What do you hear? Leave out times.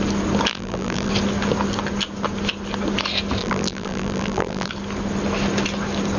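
Close-miked eating: chewing and biting into roasted chicken pieces, with many small wet clicks and crackles from mouths and fingers tearing meat, over a steady low hum.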